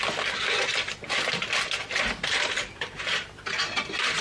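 Aluminium foil crinkling and crackling irregularly as it is pressed and smoothed by hand into an air fryer basket.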